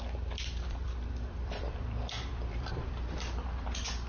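Close-miked chewing and wet mouth smacks: short, sharp clicks that come irregularly, about seven over four seconds.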